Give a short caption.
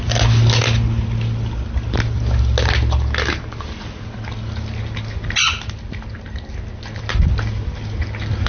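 A dog chewing raw turkey wings, the bones crunching between its teeth in sharp, irregular cracks.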